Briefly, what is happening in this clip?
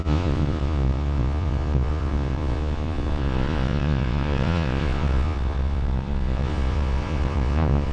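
Motorcycle under way in a road tunnel, its engine running steadily beneath heavy wind noise on the camera microphone.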